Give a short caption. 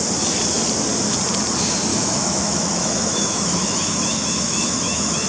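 Steady high-pitched insect chorus, with short trains of chirps now and then.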